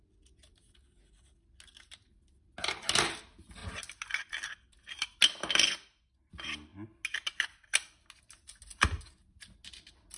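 Scissors snipping the film leader and being set down on a wooden desk, followed by clicks and scrapes of a metal Wollensak stereo camera being handled, with one heavy knock near the end as it is put down.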